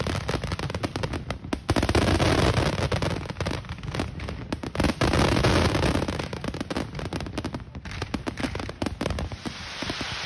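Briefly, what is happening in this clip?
Aerial fireworks bursting in a heavy barrage.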